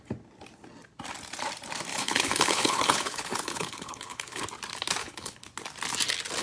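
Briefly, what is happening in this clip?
Foil-and-plastic wrappers of Topps baseball card packs being torn open and crinkled by hand, in two long spells with a quieter gap between them.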